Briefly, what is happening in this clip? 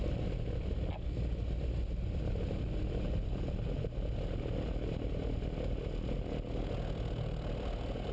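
Twin engines and propellers of a Piper PA-34 Seneca II running at low power, heard in the cockpit as the aircraft rolls out after landing: a steady low drone.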